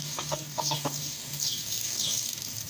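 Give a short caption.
Water pouring and splashing steadily over a rooster and onto wet concrete.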